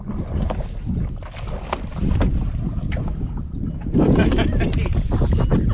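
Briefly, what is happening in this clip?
Wind buffeting the camera microphone on open water: a heavy, gusty rumble that swells and eases throughout.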